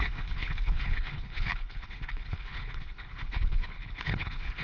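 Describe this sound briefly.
Mountain bike riding fast down a dirt trail: a steady rush of wind on the bike-mounted camera's microphone, with tyre noise on the dirt and scattered knocks and rattles from the bike over bumps.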